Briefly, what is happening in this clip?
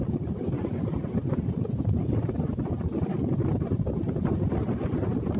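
Wind buffeting the microphone aboard a moving boat, a steady low rumble, with the boat's engine and rushing water underneath.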